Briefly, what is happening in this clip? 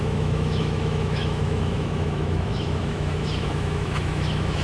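Steady low mechanical hum with a few short clicks.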